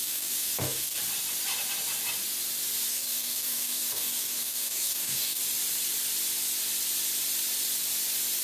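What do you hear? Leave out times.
Steak sizzling steadily in a frying pan on a gas burner, over a low steady hum.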